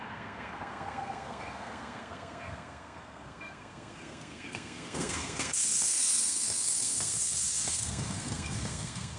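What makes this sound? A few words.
level crossing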